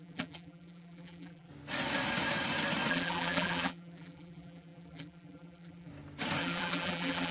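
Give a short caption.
LEGO Technic 42110 Land Rover Defender drivetrain whirring and clattering, its plastic gears and engine pistons turning as the wheels are spun.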